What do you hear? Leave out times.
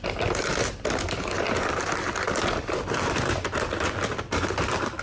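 Stiff wrapping paper crinkling and rustling as it is cut with scissors and folded around a parcel, a dense crackle.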